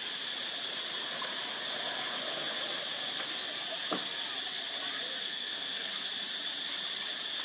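Dense chorus of cicadas, a loud, steady high-pitched drone that does not let up. A single short knock sounds about three and a half seconds in.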